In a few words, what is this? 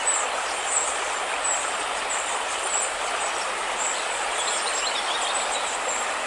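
creek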